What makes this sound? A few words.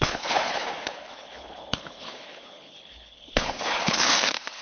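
fireworks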